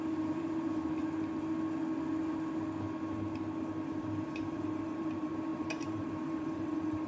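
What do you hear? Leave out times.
Electric glass-top cooker running under a pot of lentils and water, its cooling fan and electrical hum steady throughout.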